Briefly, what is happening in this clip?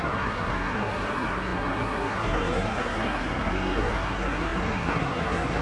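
Steady city traffic noise: engines and tyres blending into one continuous wash of sound that sets in suddenly and holds level.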